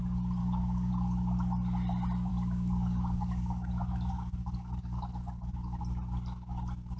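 Aquarium air stones bubbling in a fish tank: a dense crackle of small bubble pops over a steady low hum.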